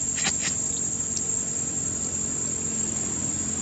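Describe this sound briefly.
Steady high-pitched insect drone.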